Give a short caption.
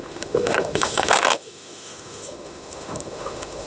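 Scuba diver breathing through a regulator underwater.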